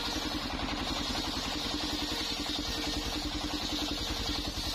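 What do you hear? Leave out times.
Engine of a mobile circular sawmill running steadily while its circular saw blade rips a plank of old coconut wood.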